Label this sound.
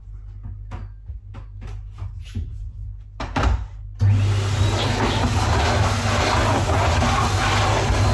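vacuum cleaner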